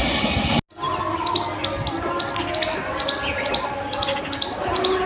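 Small birds chirping in short, high calls over a faint background hum. Before that comes the last of a train's noisy rumble, which cuts off abruptly just under a second in.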